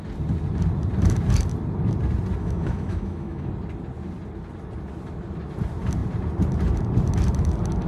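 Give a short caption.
Car heard from inside its cabin: quiet while waiting.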